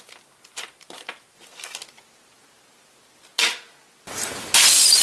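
Small plastic parts bags of replacement capacitors being handled: light clicks and rustles, then a sharp crackle and about a second of loud crinkling that cuts off abruptly near the end.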